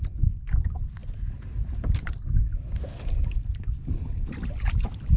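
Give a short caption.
Wind buffeting the microphone in a steady low rumble, with water slapping and splashing against an outrigger boat's hull.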